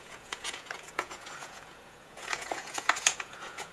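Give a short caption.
A sheet of origami paper being folded and creased by hand: faint, irregular crinkling and rustling.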